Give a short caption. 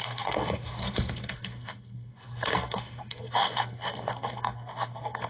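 Costume jewelry being handled.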